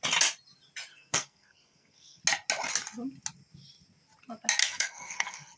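A metal spoon clinking and scraping against the inside of an aluminium pressure cooker while stirring boiled chayote squash cubes in water. The clinks come in separate bunches, the loudest about half a second in and again near 3 s and 5 s.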